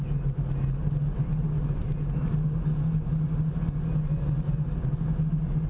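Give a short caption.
Car driving at a steady speed on a paved road: a steady low drone of engine and tyre noise.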